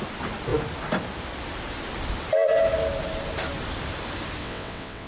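Steam locomotive whistle, a 1927 Vulcan 0-4-0T tank engine's, giving one short blast of about a second halfway through, over a steady rushing noise that eases off near the end.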